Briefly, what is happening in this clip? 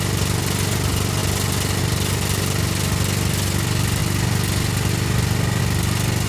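Excavator-mounted hydraulic rock drill hammering steadily into rock over the constant running of the excavator's diesel engine.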